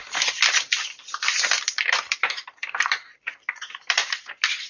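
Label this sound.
paper bag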